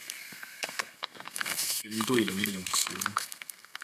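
Packaging bag crinkling as it is handled, a scatter of short sharp crackles.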